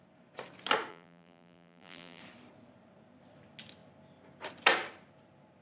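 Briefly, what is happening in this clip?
Carrom striker flicked across a wooden carrom board, clacking against the carrom men and the wooden frame: about a dozen sharp knocks at irregular intervals.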